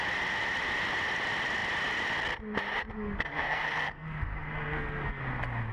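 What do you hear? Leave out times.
Exhaust of a Skoda Octavia 1.8T turbo four-cylinder through a straight-through SAAB 9000 2.3t muffler, heard at the tailpipe.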